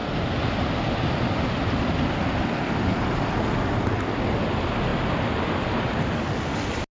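Mountain stream rushing and splashing over boulders in a small cascade, a steady rush of water. It cuts out briefly near the end and resumes a little quieter.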